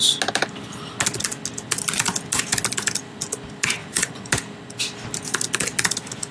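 Typing on a computer keyboard: irregular runs of keystroke clicks as a line of text is entered.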